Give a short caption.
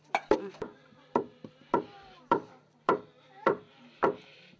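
Wooden pestle pounding dried fish in a wooden mortar.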